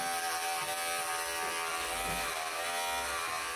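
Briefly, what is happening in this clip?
Wahl professional electric pet clippers running, shaving a long-haired Persian cat's coat: a steady buzz that wavers slightly in pitch as the blades move through the fur.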